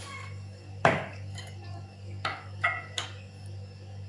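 A soft knock about a second in, then three light clinks of a steel spoon against a small glass bowl as a garlic-chilli chutney is stirred, over a faint steady hum.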